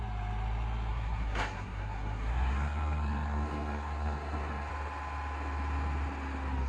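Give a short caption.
Caterpillar RC60 rough-terrain forklift's engine running as it drives.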